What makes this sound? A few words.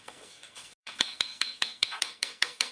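table saw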